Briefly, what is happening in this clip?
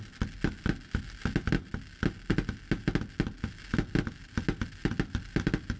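Fireworks barrage.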